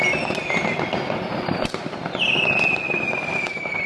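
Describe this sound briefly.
Many fireworks and firecrackers going off at once, a dense run of bangs and crackles.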